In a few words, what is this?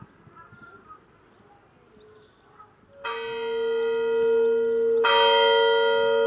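church bell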